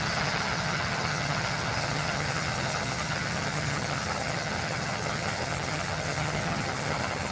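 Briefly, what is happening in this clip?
Steady rush of water pouring over a low river weir, with wind rumbling on the microphone.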